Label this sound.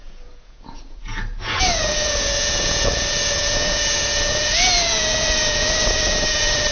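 angle grinder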